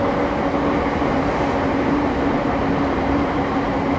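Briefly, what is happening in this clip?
E217-series commuter EMU running at steady speed, heard from inside the motor car MoHa E217-15: continuous wheel-on-rail rumble with a steady low hum.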